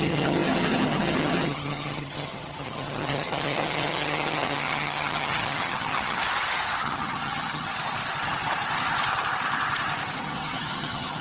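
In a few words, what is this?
motorcycle engine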